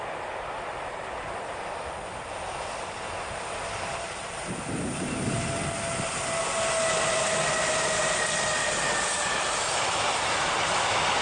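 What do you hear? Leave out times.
An intermodal freight train of truck-trailer pocket wagons, hauled by two DB class 185 electric locomotives, passing at close range with a steady rumble and rail noise.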